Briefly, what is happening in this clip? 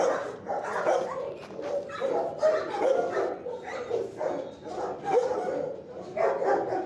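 Shelter dogs barking continuously in a kennel block, the barks of several dogs overlapping into a dense, unbroken din.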